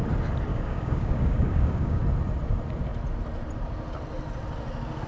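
A motorcycle being ridden on the road: a steady low rumble of engine and road noise, with no single sound standing out.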